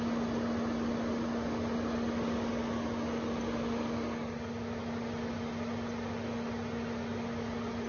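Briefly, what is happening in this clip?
Hinode-type flat grain dryer's burner and blower running lit.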